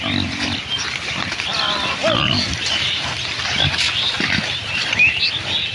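A herd of pigs grunting as they forage, with one louder call about two seconds in.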